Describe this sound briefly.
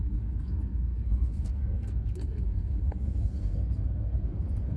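Indian Railways passenger train running at speed, heard from the coach doorway. The wheels click sharply over rail joints above a low rumble.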